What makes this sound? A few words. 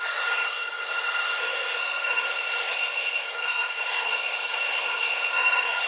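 table saw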